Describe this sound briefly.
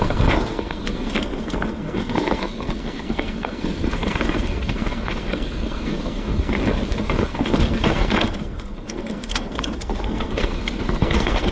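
Mountain bike ridden fast down a dirt woodland trail: tyres rolling and rumbling over the ground, with the bike rattling and knocking over roots and bumps and wind buffeting the microphone.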